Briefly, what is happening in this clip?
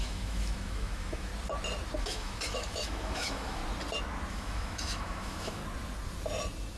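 Dishes and cooking utensils being handled, making scattered clinks and knocks: about a dozen sharp taps.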